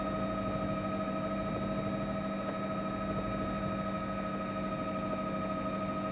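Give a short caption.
Steady helicopter cabin noise picked up on an open microphone: an even engine and rotor drone with constant whining tones over it.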